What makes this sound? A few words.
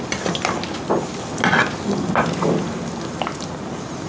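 ladle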